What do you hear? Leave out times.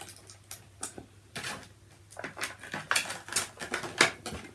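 Scissors snipping through clear plastic toy packaging, with the plastic crackling in a string of short, irregular clicks and snaps.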